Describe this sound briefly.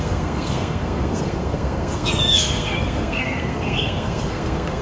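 Small songbirds chirping and singing: many short chirps and quick downward-sliding whistles, one after another, over a steady low background hiss.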